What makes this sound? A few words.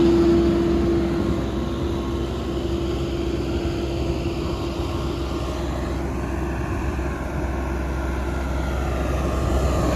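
skid steer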